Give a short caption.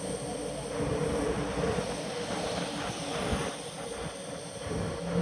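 Riding noise from a bicycle on a wet road: a steady hiss of tyres and wind on the microphone.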